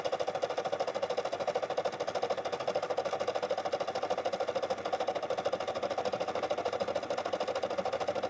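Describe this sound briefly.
Brother SE600 computerized embroidery machine stitching steadily, its needle running at a fast, even pace as the embroidery unit moves the hoop.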